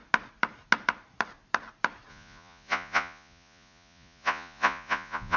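Chalk writing on a blackboard: a run of quick, sharp taps and strokes as an equation is written out, several a second, with a pause of about a second past the middle before the tapping resumes.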